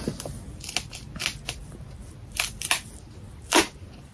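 Old paperback books being handled and pulled apart, their covers stuck together: a string of short, crisp paper rustles and clicks, the loudest about three and a half seconds in.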